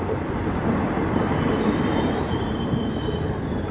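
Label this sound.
train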